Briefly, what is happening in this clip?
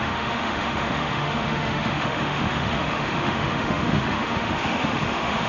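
1982 Ford 8000 crane truck's 8.2-litre V8 diesel running steadily, powering the crane's hydraulics while the boom is worked.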